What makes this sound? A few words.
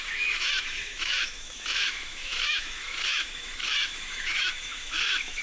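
animal calls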